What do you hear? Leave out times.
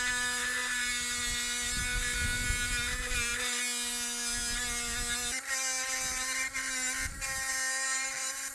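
Wet tile saw cutting through a thunder egg.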